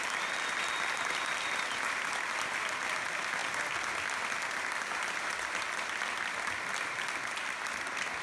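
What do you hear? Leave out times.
Large audience applauding, dense and steady.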